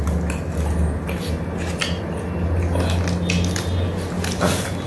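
Chapatti being torn apart by hand, several short rustling tears over a steady low hum.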